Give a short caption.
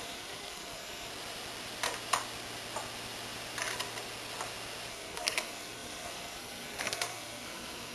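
Rotor parts and plastic buckets being handled and seated in a Hettich Rotofix 32A centrifuge.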